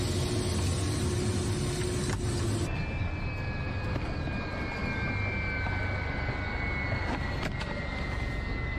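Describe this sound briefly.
Ka-52 helicopter's twin turboshaft engines winding down after landing: a slowly falling whine over a loud, steady rumble, with a few sharp clicks.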